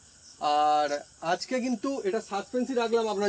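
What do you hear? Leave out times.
Night crickets chirring steadily in a high, thin band.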